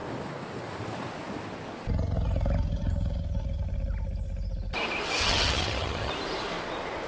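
A sequence of separate animal clips. It opens with a thin hiss of sea and wind where a sperm whale breaks the surface. About one and a half seconds in it cuts to a lion's deep, low roar, and about four and a half seconds in it cuts to a broad rushing noise that peaks soon after.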